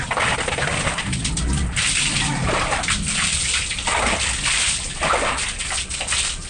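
Water scooped from a plastic bucket with a dipper and poured over a wet dog, splashing onto a tiled floor in a run of short, irregular splashes.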